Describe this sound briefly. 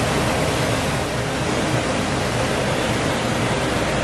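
Waterfall: creek water cascading over granite boulders, a steady loud rushing.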